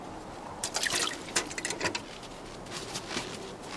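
Maple sap dripping from a tree tap into a sap bucket: a run of faint, irregular drips, thickest in the first half.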